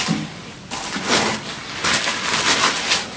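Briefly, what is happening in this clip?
Bubble wrap rustling and crackling as it is pulled back and handled to unwrap packed parts in a cardboard box, in uneven handfuls.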